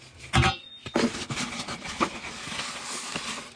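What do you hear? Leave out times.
Cardboard box of washing powder being opened and handled, with powder scooped and poured: steady rustling, scraping and crackling.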